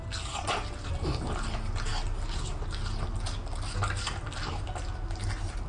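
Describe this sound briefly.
French bulldog chewing a treat and smacking its lips, with many quick, wet clicks of mouth and tongue.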